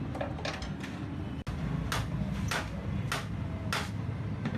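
Four sharp hammer blows, evenly spaced a little over half a second apart, over a steady low hum. A couple of lighter knocks come before them.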